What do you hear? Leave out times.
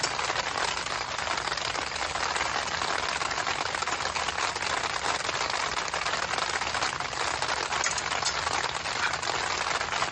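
Steady rain falling, with many separate drops ticking onto a surface over an even hiss.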